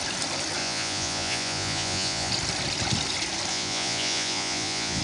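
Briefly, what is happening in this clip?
Several garden water features running together: water trickling and splashing down tiered rock cascades and pouring from jugs into basins, a steady trickle.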